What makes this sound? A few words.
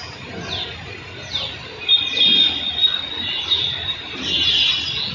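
bird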